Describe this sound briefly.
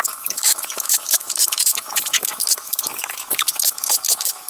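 Cordless drill-driver backing screws out of a flat-screen TV's plastic back cover.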